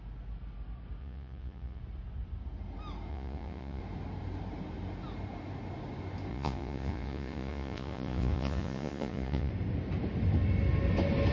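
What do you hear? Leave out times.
Diesel train moving through a station with a steady low rumble, its wheels clicking over rail joints and squealing now and then.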